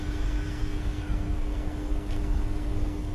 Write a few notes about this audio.
Transformer drone with trams, trains, birds and distant thunder. Soundfield mic, stereo decode